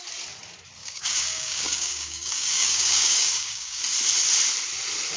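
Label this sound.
hammer, dry brush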